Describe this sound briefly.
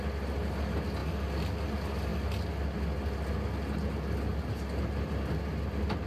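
Miniature railway locomotive and train running steadily along the track, heard from the cab, with a continuous low running noise.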